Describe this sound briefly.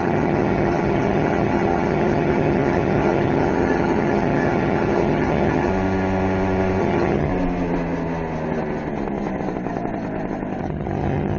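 A vehicle motor running at a steady pitch.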